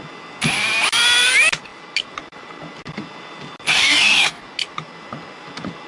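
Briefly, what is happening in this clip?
Ryobi cordless drill-driver backing screws out of a lathe faceplate on a wooden bowl blank. A few quick trigger blips come first.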